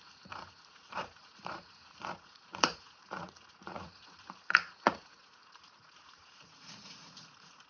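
A handheld manual can opener cranking around the rim of a tin can, a sharp click with each turn about every half second, about ten turns, stopping about four and a half seconds in.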